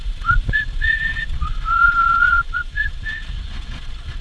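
A person whistling several clear notes, one of them held longer in the middle, over the low rumble of a dog cart's wheels rolling on a dirt forest trail.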